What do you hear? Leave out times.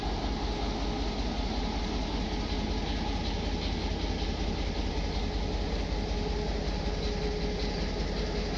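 Pakistan Railways diesel-electric locomotive 4901 idling at a standstill, ready to depart.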